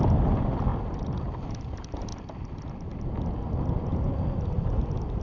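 Wind buffeting the microphone over the rumble of mountain-bike tyres rolling fast on a dirt and gravel trail, with scattered ticks and rattles from the bike.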